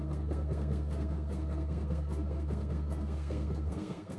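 CNY E960 computerised embroidery machine stitching: a steady motor hum under a fast, even run of needle clicks as the hoop moves. The hum drops away about four seconds in.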